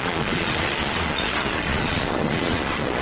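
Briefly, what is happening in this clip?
Double-stack intermodal well cars rolling past at close range: a steady rumble of steel wheels on rail with irregular sharp clacks from the wheelsets.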